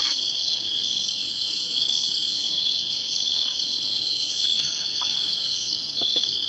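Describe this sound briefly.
A steady, pulsing high-pitched chorus of night insects, crickets among them.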